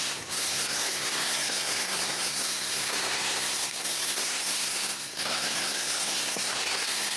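A thin plastic trash bag and the plastic wrap, bubble wrap and paper packaging inside it rustling and crinkling as a hand digs through the contents, continuous with a few brief lulls.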